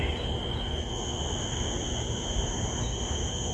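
Night insects trilling in one steady high drone, with a second, higher insect buzz joining about half a second in and stopping near the end. A few bird chirps sound right at the start, and a short low thump comes near the end.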